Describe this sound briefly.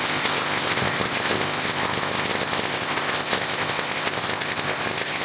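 Heavy rain falling steadily, a dense patter of drops on tent fabric.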